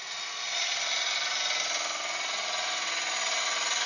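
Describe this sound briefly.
A turning tool making a shaping cut on a spinning walnut blank on a wood lathe.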